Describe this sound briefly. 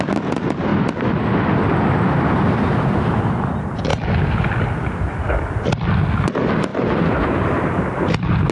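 Aerial firework shells bursting in quick succession: dozens of sharp bangs over a continuous din of overlapping bursts and their echoes.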